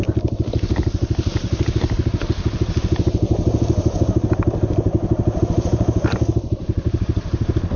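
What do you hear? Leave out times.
Dirt bike engine running steadily as the bike rides along a rough grassy trail, with a few short knocks and rattles from the bumps.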